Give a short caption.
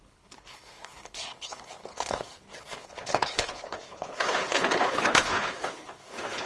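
Irregular rustling and bumping.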